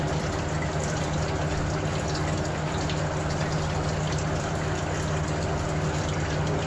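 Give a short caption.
Steady background noise: an even hiss with a low, constant hum beneath it, unchanging throughout.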